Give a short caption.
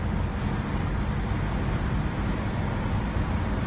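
Steady road and engine noise heard inside a car's cabin while cruising at highway speed, a low, even rumble with a faint constant hum.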